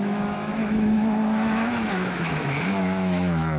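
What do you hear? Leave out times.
Rally car engine at full racing pace, revs climbing and falling through rapid gear changes.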